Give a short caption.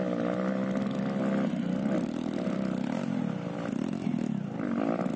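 Dirt bike engine revving hard under load as the bike climbs a steep, muddy rut, its pitch rising and falling unevenly as the rider works the throttle.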